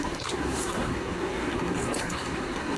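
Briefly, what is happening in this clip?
Someone chewing popcorn close to the microphone: soft, scattered crunches and clicks, over a faint steady low hum.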